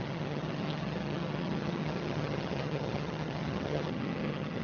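Water rushing steadily over a flooded low-water road crossing, with a small scooter engine idling underneath.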